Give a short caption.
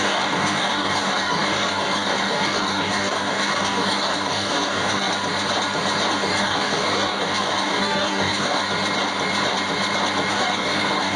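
Old Ruston Hornsby single-cylinder horizontal diesel engine running steadily with its big flywheel turning, driving a flour mill (chakki) that is grinding, a dense continuous mechanical din.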